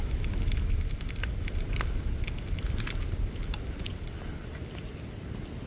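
Wood fire crackling, with irregular sharp pops over a low rumble, getting quieter toward the end.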